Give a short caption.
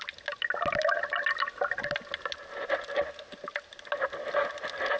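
Water gurgling and sloshing around an underwater action camera.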